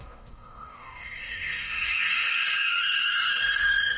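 Cinematic sound-design drone effect: after about a second of near silence, a high, ringing cluster of steady tones fades in and swells gradually louder.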